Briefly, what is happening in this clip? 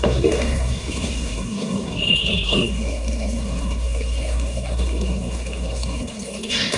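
Chicken and potato curry sizzling in an aluminium pot: a steady hiss, with a few short scrapes and knocks as a wooden spatula stirs it.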